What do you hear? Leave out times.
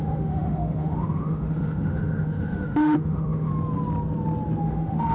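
Police cruiser's siren on a slow wail, heard from inside the pursuing car.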